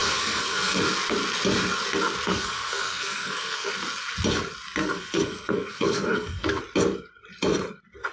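Freshly added tomato purée sizzling with fried onions in sesame oil in a kadai while a spatula stirs and scrapes the pan. The sizzle fades steadily as the purée takes the heat, and by the end only separate spatula strokes are left.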